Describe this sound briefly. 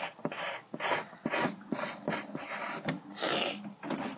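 Pen scratching on paper in many quick, short strokes as a drawing is sketched.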